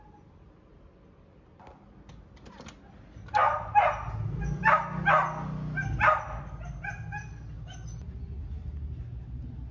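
A dog barking, about five sharp barks in quick succession around the middle, followed by a few fainter yips over a low steady rumble.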